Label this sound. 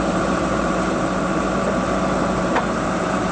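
backhoe loader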